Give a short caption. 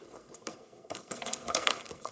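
A folded paper poster being unfolded and handled, its paper rustling and crinkling in irregular bursts.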